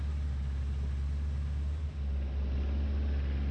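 Engine of an open passenger-carrying vehicle running steadily on a dirt track, a loud low drone with even road and wind noise over it and a brief dip about one and a half seconds in.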